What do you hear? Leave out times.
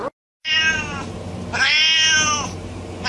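A Siamese cat meowing.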